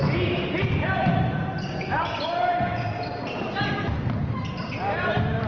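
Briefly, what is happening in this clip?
Basketball game play on a hardwood gym floor: many short, rising sneaker squeaks over the thuds of feet and the ball bouncing.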